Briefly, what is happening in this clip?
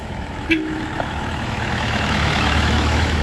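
Pickup truck passing close by on a dirt lane: its engine rumble and tyre noise grow louder as it approaches.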